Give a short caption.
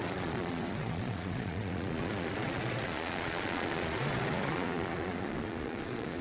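Several pit bikes racing in a group, their small engines revving hard and easing off through the corners.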